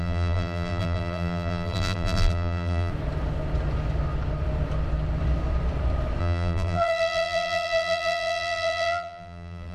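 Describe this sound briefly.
Diesel locomotive, a Vossloh G 1206, running along the line with a steady low rumble.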